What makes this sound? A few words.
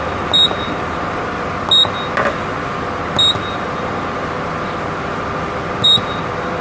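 band saw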